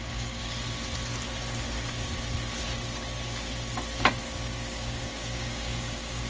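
Frozen diced broccoli and carrots sizzling steadily on a Blackstone flat-top griddle, over a low steady hum. One sharp click about four seconds in.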